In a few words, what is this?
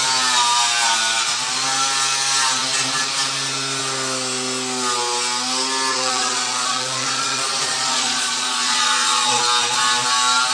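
power tool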